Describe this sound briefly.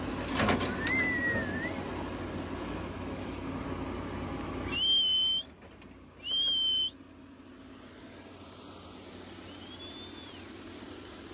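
Diesel engine of a Volvo EC210 excavator running steadily under load while it loads rock into an articulated dump truck.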